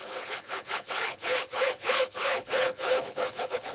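A cloth scrubbed briskly back and forth over the square plastic drills of a diamond painting, wiping excess Mod Podge sealer off the drill tops: rhythmic rubbing strokes, about two to three a second.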